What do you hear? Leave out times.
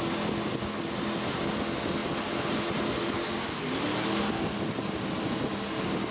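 Jet boat engine running at speed over the rush of wind and water.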